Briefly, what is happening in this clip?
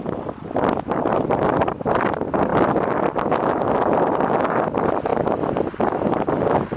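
Wind buffeting the microphone in loud, uneven gusts over the noise of city street traffic.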